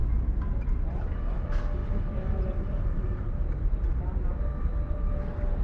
Paul-Thiede Ufer, Mitte, Berlin, Germany - black waters
construction works behind me and across the river Spree at S-Bahn station Jannowitzbrücke, red brick walls twinkle as sun reflects with filigree river waves pattern, spoken words
Sonopoetic paths Berlin